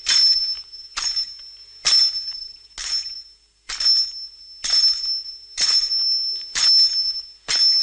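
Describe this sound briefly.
Spurs jingling with each slow, measured footstep.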